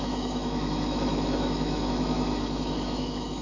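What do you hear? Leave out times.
Bench grinder running steadily while a twist drill bit is ground on its wheel, sharpening the bit's point.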